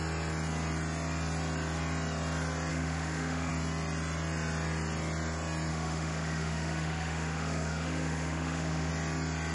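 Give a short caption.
Diesel engine of paving machinery running steadily at one constant pitch.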